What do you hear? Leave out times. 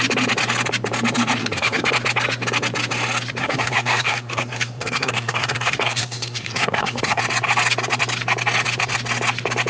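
Orange Sharpie marker writing on a pink card: the felt tip scratching across the paper in continuous strokes, with brief pauses as the pen lifts between words.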